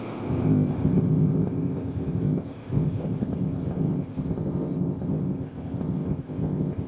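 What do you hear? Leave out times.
Aero L-39 Albatros jet trainers taxiing, their turbofan engines whining at low power over a steady rumble.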